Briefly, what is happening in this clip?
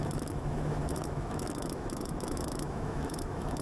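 Car engine running and tyre and road noise heard from inside the cabin while driving.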